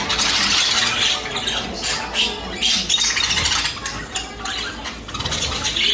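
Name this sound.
budgerigar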